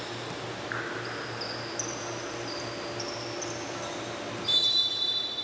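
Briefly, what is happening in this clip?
Basketball sneakers squeaking on the gym floor in short, high chirps, over a steady low hum.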